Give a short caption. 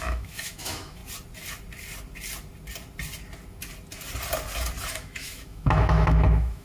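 Kenwood electric hand mixer beating cake batter in a plastic bowl.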